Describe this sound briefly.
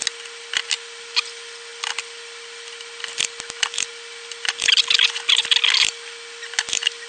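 Irregular sharp clicks, taps and scrapes of metal tools and components against a power-supply circuit board being desoldered, over a faint steady tone.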